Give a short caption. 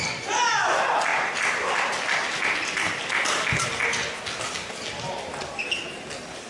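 A badminton rally: rackets striking the shuttlecock in sharp clicks, and court shoes squeaking on the court.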